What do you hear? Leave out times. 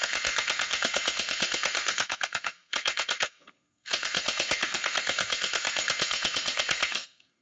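Battery-powered Desert Eagle-style gel blaster firing gel beads on full auto, a rapid even rattle of shots. It fires in three bursts.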